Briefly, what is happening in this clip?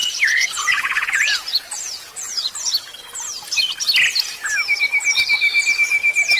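Several songbirds singing and calling over one another: quick high chirps and whistles.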